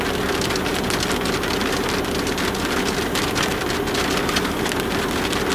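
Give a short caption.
Raindrops pattering on the windshield and body of a car, heard from inside with the windows closed: a steady patter of many small hits over a constant low hum.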